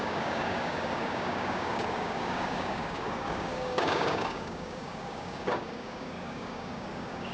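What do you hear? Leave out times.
Large hydraulic excavators' diesel engines running steadily as they dig and load dirt into a dump truck.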